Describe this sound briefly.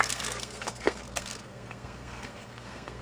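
Dry crackling rattles in three short bursts: a dragonfly's wings whirring and scraping against a tile floor as a cat bats it about.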